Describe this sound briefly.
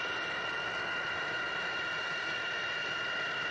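Airbus A320's CFM56 turbofan engines landing and rolling out on the runway.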